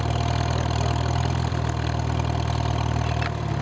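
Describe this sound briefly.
1951 Farmall H tractor's four-cylinder engine running steadily as the tractor drives along.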